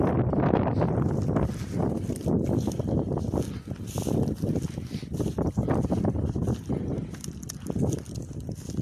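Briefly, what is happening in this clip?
Wind buffeting the microphone in a heavy, uneven low rumble, with rustling of long dry grass as someone walks through it.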